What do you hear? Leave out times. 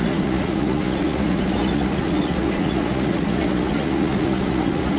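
Cabin noise of a Boeing 767-300 taxiing, heard from inside near the wing: a steady engine drone with a low, even hum that neither rises nor falls.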